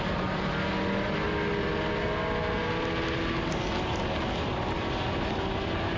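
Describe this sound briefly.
Four-cylinder dirt-track race car engine heard from inside the cockpit, running continuously at speed on the track. Its pitch dips and climbs again several times as the car lifts and gets back on the throttle through the corners, over a rush of road and wind noise.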